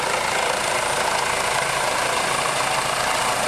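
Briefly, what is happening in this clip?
Rescue helicopter running on the ground.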